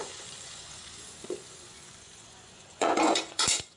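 Cauliflower florets sizzling faintly in hot oil and ghee in a pan, with a small knock about halfway through, then a loud clatter of metal cookware near the end.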